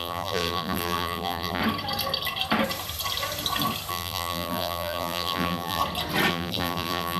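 Fruit pulp pressed with a spoon through a plastic strainer, juice dripping and trickling into a plastic jug, with faint scrapes and taps of the spoon on the strainer every second or so.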